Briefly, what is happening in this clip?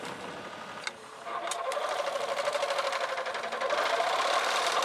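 Autoguide Postmaster vibrating post driver on a mini excavator driving a wooden fence post into the ground. Under the excavator's steady engine.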